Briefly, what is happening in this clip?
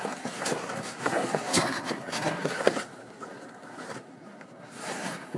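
Rustling and scattered knocks from the phone being handled and moved about.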